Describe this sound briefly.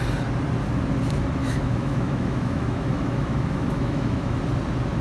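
Steady low mechanical rumble in the background.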